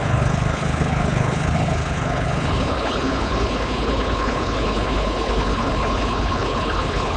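Small engine of a compact utility loader running steadily, with a thin steady whine above it; the engine note changes abruptly about two and a half seconds in.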